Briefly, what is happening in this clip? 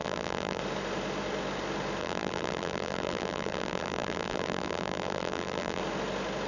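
Large bandsaw sawmill running steadily, its power unit giving an even drone with a stack of steady tones, as the band blade cuts lengthwise through a river-recovered sinker cypress log.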